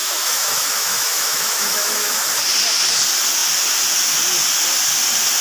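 Waterfall: water rushing in a steady, continuous hiss that turns brighter and a little louder about halfway through, with faint voices underneath.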